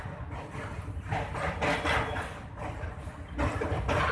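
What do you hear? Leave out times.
Passenger train running, heard from inside the coach by an open window: a steady low rumble of the wheels with irregular clattering knocks.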